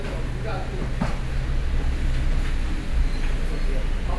Zhongshan N. Rd., Taipei City - In the coffee shop
In the coffee shop, Sony PCM D50 + Soundman OKM II